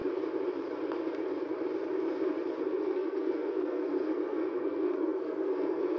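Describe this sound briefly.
Steady drone of RMS Queen Elizabeth's steel propeller shafts turning in the shaft gallery below the waterline, with the rhythmic splashing of the outboard propellers just outside the hull. It is played from a vinyl record, with a few faint clicks.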